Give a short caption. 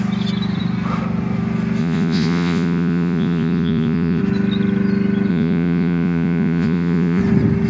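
A steady, low engine hum at a constant pitch, with birds chirping faintly now and then.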